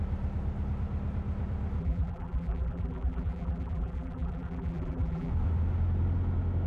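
Narrowboat's 1.5 BMC four-cylinder diesel engine running steadily, then getting louder about five seconds in.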